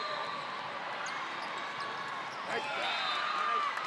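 Volleyball hall din: balls thudding and bouncing on the courts over a mix of many players' and spectators' voices. About three seconds in, the voices get louder with a burst of shouting as the rally ends.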